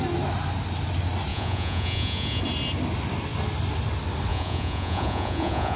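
High-pressure water spray from a pressure-washer wand striking a car's wheel and tyre, over a steady low hum. A short horn toot sounds about one and a half seconds in.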